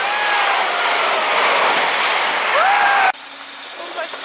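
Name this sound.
train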